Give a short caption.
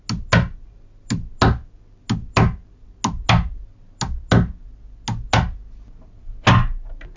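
Small neodymium magnet balls snapping and clicking as strips of balls are pressed onto a growing wall of balls.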